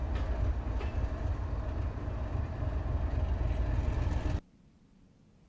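A GE 4,500-horsepower diesel-electric locomotive with its Evo diesel engine running loudly, a heavy low rumble with a steady hum over it and a few sharp clicks in the first second. The sound cuts off suddenly about four and a half seconds in.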